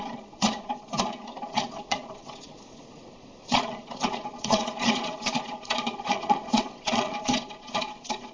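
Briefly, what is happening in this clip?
Ice cubes clinking and knocking against a metal saucepan as a hand stirs them through dye water and quills.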